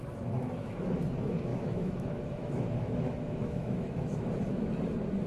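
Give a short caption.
Running sound of a JR West 221 series electric train heard from inside the car: a steady rumble of the wheels with rail clatter.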